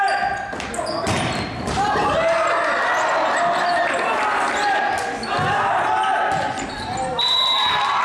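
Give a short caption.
Indoor volleyball rally: voices of players and spectators calling out through most of the stretch, over repeated short knocks of the ball being bounced and hit, echoing in a large gym.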